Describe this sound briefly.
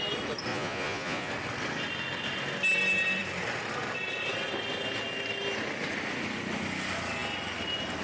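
Busy outdoor street-market din: people talking over traffic, with vehicle horns tooting several times.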